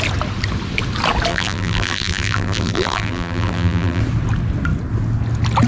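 Water splashing and sloshing in a shallow river as a hooked trout thrashes at the surface while being brought to hand, with uneven small splashes and drips.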